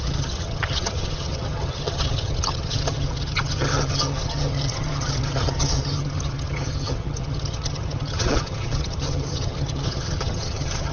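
Eating sounds: honey-roasted chicken being torn apart by hand and chewed, with scattered small crunches and clicks. A steady low hum runs underneath.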